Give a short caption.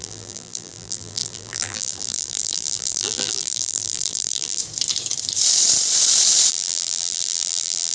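Mustard seeds, fenugreek and dried red chillies crackling in hot oil in a nonstick kadai.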